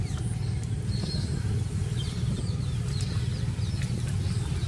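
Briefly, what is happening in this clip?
Steady low hum with many faint, short bird chirps scattered throughout.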